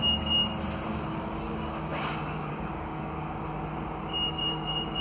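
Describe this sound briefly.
Scania DC09 five-cylinder diesel engine of a K320UA articulated bus running, heard from inside the passenger cabin.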